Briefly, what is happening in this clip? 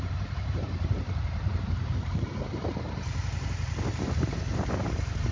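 2003 Aprilia Tuono Fighter's 998 cc 60-degree V-twin idling steadily through an Aprilia Racing silencer.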